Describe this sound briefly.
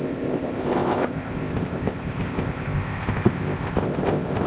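JCB backhoe loader's diesel engine running under load as the hydraulic digger arm swings and lowers the bucket.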